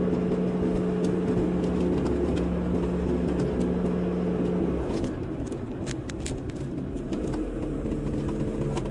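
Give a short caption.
Car engine and road noise from a moving car.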